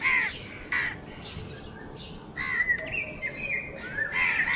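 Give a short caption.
House crows cawing on and off with other bird chirps mixed in, in bursts of short calls, over scattered sharp ticks.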